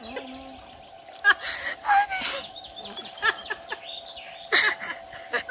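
Short bursts of people's voices, exclaiming and laughing, over a faint steady hum.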